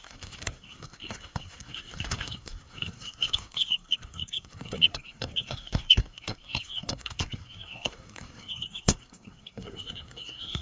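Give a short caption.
Baby chicks peeping: many short, high chirps overlapping in quick succession, with frequent sharp clicks and taps among them.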